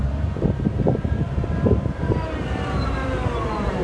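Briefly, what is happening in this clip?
CAT 906H compact wheel loader's diesel engine running as the machine drives.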